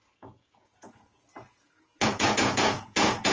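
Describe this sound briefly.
Steel spoon scraping and knocking against a non-stick kadai while stirring thick mango pulihora paste.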